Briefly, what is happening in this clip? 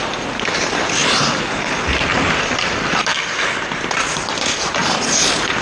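Ice hockey skates scraping and carving on rink ice, with scattered sharp clacks of sticks and puck.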